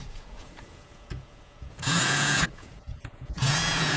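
Cordless drill driving screws into a wooden bed frame in two short runs, each under a second and about a second apart, the second running up to the end. Faint knocks of handling the parts come before the first run.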